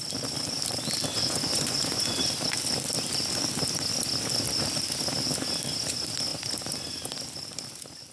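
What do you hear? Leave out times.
Insects trilling steadily in a high, even band, with a few sharp clicks scattered through; the sound fades in and fades out again.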